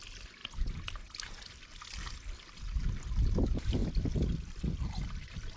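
A small stream trickling and pouring, from which a thirsty hiker is getting water. From about two and a half seconds in, heavy low rumbling thuds sit close on the microphone.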